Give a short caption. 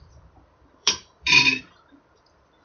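Spoons clinking against plates and a metal serving tray during a meal.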